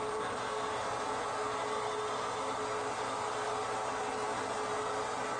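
Vapor blasting nozzle spraying a water-and-abrasive slurry onto an aluminum rear hub inside a blast cabinet: a loud, unbroken hiss with a steady tone underneath.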